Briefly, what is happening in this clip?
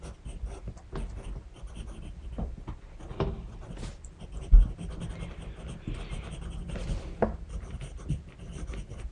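Pencil writing on notebook paper.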